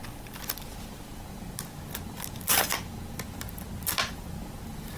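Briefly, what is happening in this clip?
Clear cellophane shrink wrap being torn and peeled off a plastic CD jewel case, crinkling densely with short pauses.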